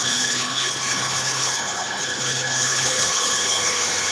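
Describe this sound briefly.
A woodworking power tool running steadily while it cuts or sands wood: a steady high whine over a rasping noise.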